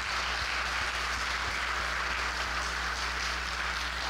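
Congregation applauding, a steady patter of many hands clapping.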